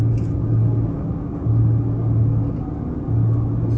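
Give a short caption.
Freight train passing a level crossing, heard from inside a waiting vehicle: a low rumble that swells and fades unevenly over a steady low hum, with a few faint clicks.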